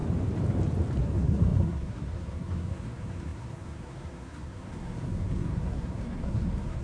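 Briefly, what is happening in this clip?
Thunder rolling over steady rain.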